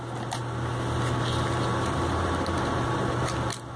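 Hands handling a Pioneer car stereo head unit: a sharp click about half a second in and two more near the end, over a steady low hum.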